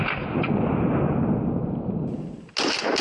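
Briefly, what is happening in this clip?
Arsenal SGL31-94, a semi-automatic AK-74-pattern rifle in 5.45x39mm, fired in rapid strings of shots.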